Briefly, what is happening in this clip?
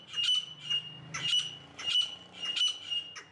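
Female grey francolin (desi teetar) calling.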